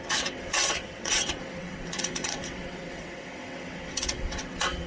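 Scattered metallic clinks and taps from handling a steel log-splitter work table and its mounting hardware, with a sharper knock near the end.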